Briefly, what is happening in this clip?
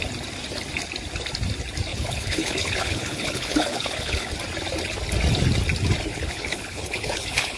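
Water from a pool's waterfall spout pouring steadily into the pool, splashing on the surface.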